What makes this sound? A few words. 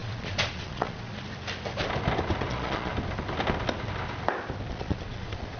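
sand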